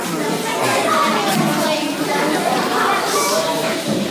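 Many children's voices chattering and calling out at once in a large hall, no single clear talker.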